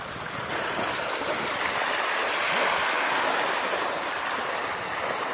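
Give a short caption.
Ocean surf washing in, a steady rushing noise.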